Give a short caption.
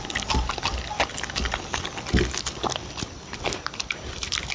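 Dog eating a soft mash of scrambled egg and sweet potato from a bowl right in front of the microphone.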